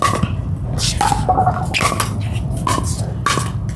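Pickleball paddles hitting the plastic ball in a rally: about five sharp pops with a brief ringing tone, coming at uneven intervals of roughly a second.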